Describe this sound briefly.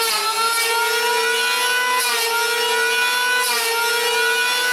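Corded electric hand planer running with a steady high whine, its pitch dipping briefly several times as the blades bite into a block of wood.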